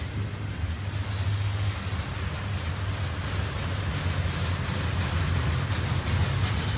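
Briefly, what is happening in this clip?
Double-stack intermodal container train rolling past at close range: a steady low rumble from the well cars.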